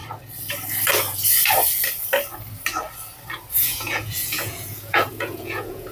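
Wooden spatula scraping and knocking against a clay pot while a tomato and eggplant mixture is stirred, in irregular clicks and taps. A hiss of liquid sizzling in the hot pot comes in the first couple of seconds.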